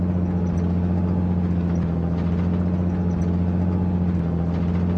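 Vehicle engine running at a steady speed, heard from inside the cab while driving: a loud, constant low hum with no change in pitch.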